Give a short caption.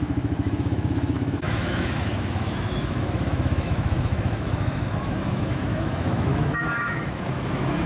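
Motor scooter and motorbike traffic passing close by, engines running steadily.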